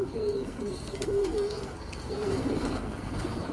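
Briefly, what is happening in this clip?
Domestic pigeons cooing in a continuous low murmur.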